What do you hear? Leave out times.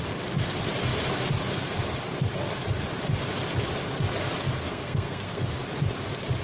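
Heavy rain pelting a car's roof and windshield, heard from inside the cabin.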